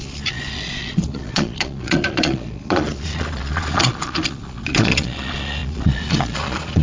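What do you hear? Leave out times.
Metal pliers clicking and scraping on a brass water-line fitting as the cold-water connection to an electric water heater is tightened.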